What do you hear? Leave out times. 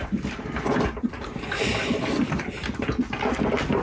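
Dogs eating cake from paper plates on a kitchen floor: faint, irregular chewing and licking noises with small clicks and scrapes.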